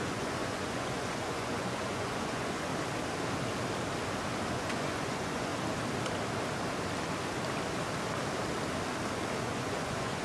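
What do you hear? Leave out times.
Shallow river rushing steadily over rocks and a low weir.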